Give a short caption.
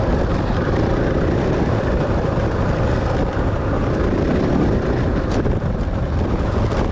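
Enduro dirt bike engine running continuously during a race lap, a loud steady drone that never lets up.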